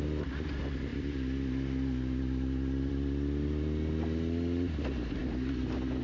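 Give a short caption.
Kawasaki Z750's 748 cc inline-four running through an Akrapovic exhaust with the dB killer removed, pulling away and working up through the gears. The engine note rises in pitch over several pulls, dropping sharply at each gear change.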